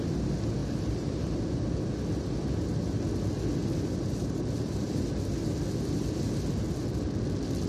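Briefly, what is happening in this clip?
Steady road, tyre and engine noise inside a car's cabin at highway speed.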